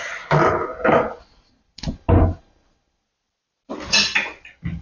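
Kitchen bowls and utensils being handled and set down on a counter: a sharp knock at the start, then a string of short clinks and dull thuds with pauses between them.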